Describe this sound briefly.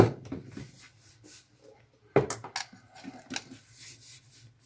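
Cardboard box and plastic packaging rustling and crinkling as a Moulinex Fresh Express grater-slicer is unpacked, with clicks and knocks of its plastic cone graters and body being handled and set down.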